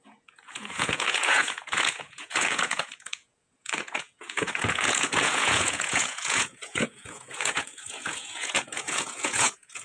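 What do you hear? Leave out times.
Plastic snack packaging crinkling and rustling as the wrapped packs are handled, in irregular bursts with short pauses between them.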